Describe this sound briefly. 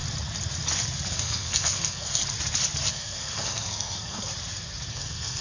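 Dry leaves and twigs crackling and rustling in scattered short clicks as macaques move through leaf litter and shrubby stems, over a steady low rumble and a steady high-pitched whine.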